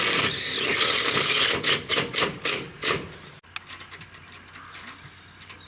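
A quick run of about six sharp knocks over a second and a half, then the sound cuts to a quieter background with faint ticks.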